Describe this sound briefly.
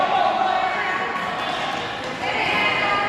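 Children's voices shouting and cheering, echoing in a gymnasium.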